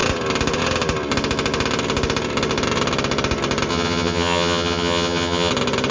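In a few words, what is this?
RC car engine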